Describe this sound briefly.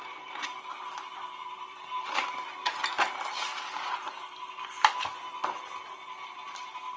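Pages of a glossy spiral-bound book being flipped by hand: paper rustling.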